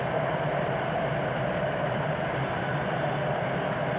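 Siemens Inspiro metro train running at speed, heard from inside the passenger car: a steady rumble of wheels on rail with a constant hum from the running gear.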